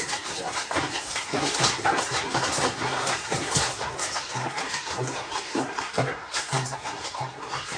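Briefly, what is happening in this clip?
Water sloshing and splashing irregularly in a small water-filled basin as a cat moves about in it during a bath.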